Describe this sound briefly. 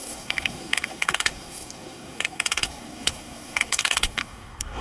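Weathered wooden trap box being handled: several short bursts of rapid clicking and rattling, wood knocking and scraping against wood, with a few single knocks in between.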